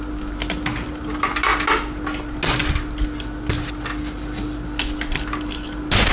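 Handling noise from a hand-held camera being moved around inside a wooden incubator cabinet: scattered light clicks and knocks over a faint steady hum, with a louder brushing rub near the end.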